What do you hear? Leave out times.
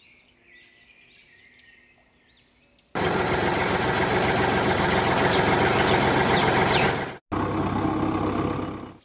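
Birds chirping faintly.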